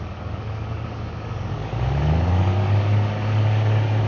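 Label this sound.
truck engine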